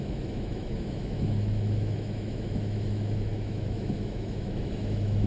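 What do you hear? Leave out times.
Mazdaspeed3's turbocharged four-cylinder engine droning steadily, heard from inside the cabin under way on a wet track.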